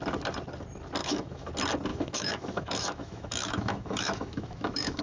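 Socket ratchet on a long extension clicking in short back-and-forth strokes, about two a second, as a battery hold-down bolt is run down.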